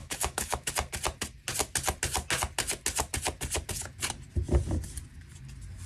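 A tarot deck being shuffled by hand: a quick, even run of card clicks, about eight a second. The clicks stop about four and a half seconds in with a low thump.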